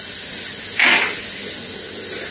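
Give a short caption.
Mustard seeds sizzling faintly in hot oil in a kadhai, a soft steady hiss.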